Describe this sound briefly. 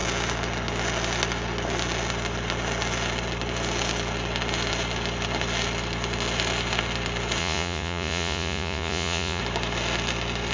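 Stick welding arc burning steadily as a 5/32 E8010 rod runs a downhill first pass on the bottom of a 12-inch steel pipe, over the steady hum of a Lincoln SAE 300 engine-driven welding machine.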